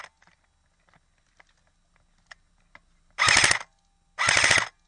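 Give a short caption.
Airsoft rifle firing. Scattered single shots and clicks come first.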